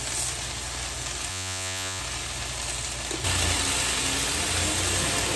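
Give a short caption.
Stir-fry of cabbage, carrot and chicken sizzling in a nonstick frying pan while being stirred with a spatula.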